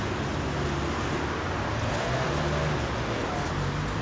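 Street traffic noise: a steady rumble of vehicles with a low engine hum underneath.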